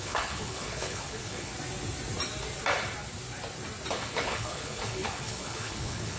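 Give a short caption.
Thin-sliced meat sizzling on a tabletop Korean barbecue grill, a steady hiss, with a few sharp clicks of metal tongs against the grill and tray.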